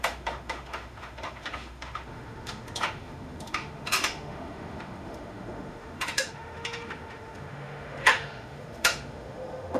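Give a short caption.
Light metallic clicking and clinking from hand work on a small engine as parts are fitted around the carburetor.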